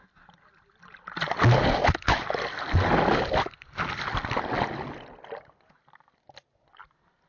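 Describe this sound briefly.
Seawater splashing and churning over a waterproof action camera as a wave washes over it and it goes under.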